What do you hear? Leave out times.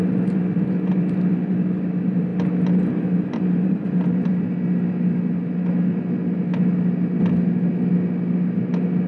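Car cruising steadily at about 60 to 70 km/h, heard from inside the cabin: an even engine and road drone with a steady low hum, and a few faint clicks.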